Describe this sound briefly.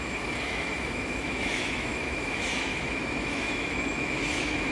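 A Moscow metro 81-765 "Moskva" train running, heard from inside the car: a steady low rumble.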